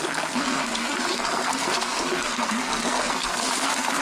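Steady trickle of running water, with small crackles.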